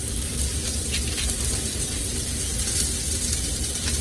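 Onions frying in a pan on the stove: a steady sizzle with scattered faint crackles.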